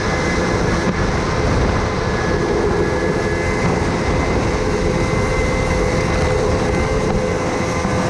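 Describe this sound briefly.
1987 Kawasaki X2 stand-up jet ski's two-stroke twin engine running steadily under way, its pitch holding with a few small shifts, mixed with the rush of water and wind on the microphone.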